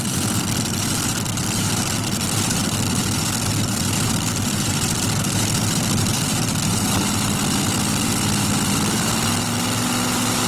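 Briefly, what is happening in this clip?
Modified pulling tractor's engine running hard under load while pulling a sled.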